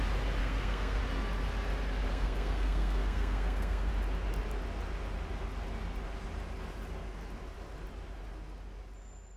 Vaise, Lyon 9e arrondissement .Un passage près d'une gare, une énorme ventilation, des bus...